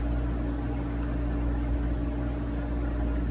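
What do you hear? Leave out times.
Steady mechanical hum holding several low tones over a low rumble, with a few faint clicks.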